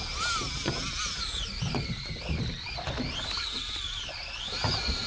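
Fishing reel drag whining as line is pulled off, its pitch rising and falling with the pull, with a few knocks underneath.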